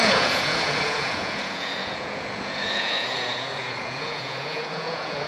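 Blackjack 55 petrol RC speedboat's two-stroke engine running flat out: loud as the boat passes close, fading over a second or two as it runs off across the lake, then a faint, steady engine drone that grows a little louder near the end.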